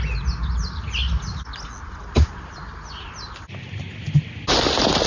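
Small birds chirping in quick sweeping calls against faint background noise, with one sharp click about two seconds in. Near the end the sound cuts and a louder, hissy noise starts.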